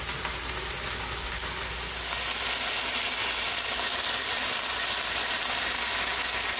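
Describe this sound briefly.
Chicken breast pieces sizzling in hot oil in a nonstick frying pan, with a few short clicks of metal tongs against the pan.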